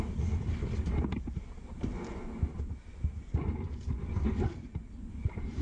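Irregular knocks, bumps and rustling as a stump grinder is handled and shifted into place by hand, over a low rumble.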